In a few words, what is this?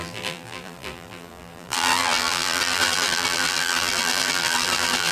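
car engine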